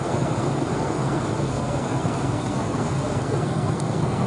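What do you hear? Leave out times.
Steady roadside traffic noise: motorbike and car engines running and passing close by.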